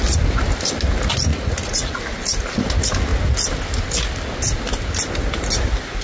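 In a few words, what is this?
footsteps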